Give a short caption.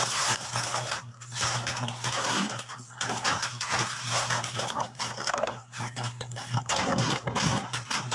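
Dense, irregular crinkling and crackling of plastic sheeting and bubble wrap while a cardboard box is handled and cut open with scissors, over a steady low hum.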